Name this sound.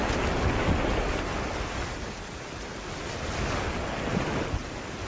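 ocean waves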